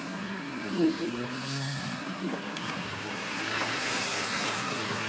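A motor vehicle's engine running nearby over steady road-traffic noise, its low hum wavering slightly in pitch and fading about halfway through. A few faint clicks from pliers working copper wire come over it.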